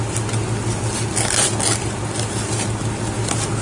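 A small cardboard box handled and turned over by hand: scattered short rustles and scrapes of cardboard, a cluster of them one and a half seconds in and another near the end.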